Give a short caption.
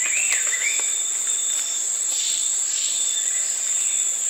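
Tropical forest ambience: a steady high-pitched insect drone.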